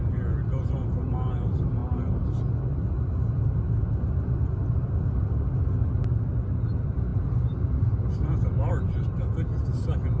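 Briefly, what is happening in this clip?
Steady low rumble of road and engine noise inside a car's cabin while driving at highway speed.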